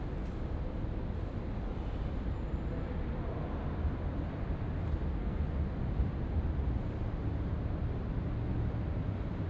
Kálvin tér, Budapest, Hungary - (149) Kálvin tér metro station
Binaural recording of Kálvin tér metro station
recorded with Soundman OKM + Sony D100
sound posted by Katarzyna Trzeciak
Közép-Magyarország, Magyarország, 11 June, ~14:00